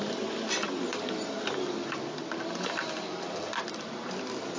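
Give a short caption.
Scooter plastic body panels being handled and pressed into place, with irregular sharp plastic clicks and knocks as the panel clips seat.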